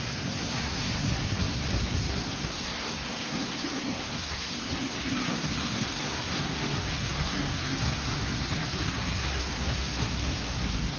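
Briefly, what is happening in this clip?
Steady rush of flowing water.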